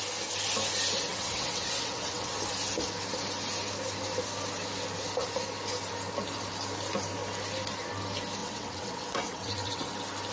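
Onion-tomato masala with a little water sizzling in a pan while a spatula stirs it, with a few sharp knocks of the spatula against the pan.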